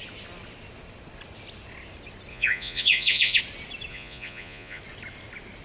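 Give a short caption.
Songbird singing.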